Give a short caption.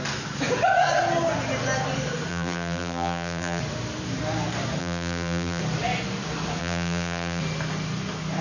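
Table tennis rally: the ball clicking sharply off the rackets and the table in quick back-and-forth strokes, repeated through several points. Voices talk in the background, over a steady low hum.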